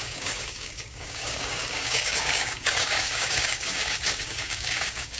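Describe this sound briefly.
Crinkling and light clicking of a spoon scooping Korean chili powder (gochugaru) from its packet, over a steady low hum.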